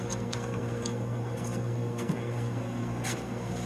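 A few faint clicks and light rubbing as a hand handles the metal magnet assemblies of loudspeaker drivers mounted in a wooden cabinet, over a steady low hum.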